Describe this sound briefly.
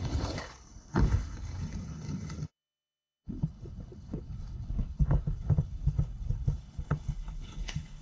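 Stunt scooter wheels rolling over rough asphalt with a continuous low rumble and rattle, broken several times by sharp clacks as the scooter lands tricks on the road.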